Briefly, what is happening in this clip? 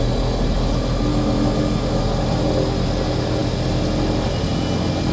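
Aircraft engines running steadily as a low rumble, with a few steady tones over it. A single sharp click comes a moment in.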